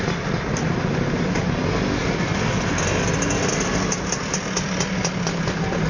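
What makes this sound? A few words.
motor scooter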